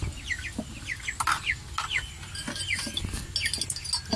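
Chickens clucking, with short falling calls repeated throughout, and a few sharp knocks or clicks, the loudest about two seconds in.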